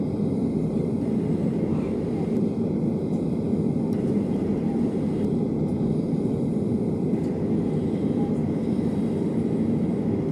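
Cabin noise inside a Boeing 737-800 taxiing after landing: a steady low rumble from its CFM56-7B engines at taxi power, heard through the cabin.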